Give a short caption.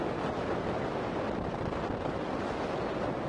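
Strong wind of about 25–30 knots buffeting the microphone in a steady, loud rush, with the wash of choppy, whitecapped waves beneath it.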